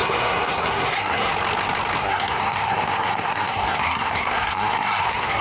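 Chevrolet Blazer's diesel engine idling steadily just after a cold start.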